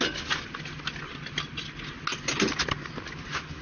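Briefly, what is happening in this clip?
Light metallic clinks and taps at irregular intervals: thin sheet-metal pieces and a steel square being handled, knocked together and set down on a steel milling-machine table.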